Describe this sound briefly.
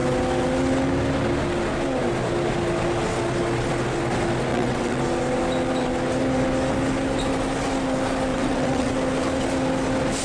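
Interior sound of a Volvo B12M bi-articulated city bus under way, heard from the front of the bus. Its diesel engine drones steadily, the pitch drifting up and down with speed, over road and cabin noise.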